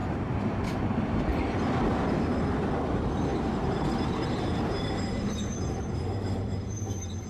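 Tosaden streetcar running, heard from inside at the front: a steady rumble of wheels on rail with two sharp knocks in the first second. From the middle on, a high, thin wheel squeal joins it, and the noise dies down near the end.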